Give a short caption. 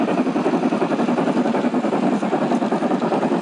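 Large-scale garden railway model steam locomotive and its train of freight cars running past on the track: a loud, steady mechanical running sound that pulses rapidly and evenly.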